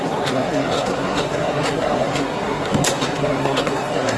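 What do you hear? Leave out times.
A person chewing whole raw jalapeño peppers with the mouth closed.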